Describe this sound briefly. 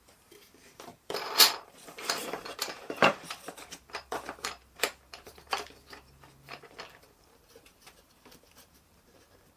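Homemade plywood clamps with plastic star knobs and T-bolts being slid along and set in metal T-tracks on a workbench: scattered clicks and knocks of wood and metal.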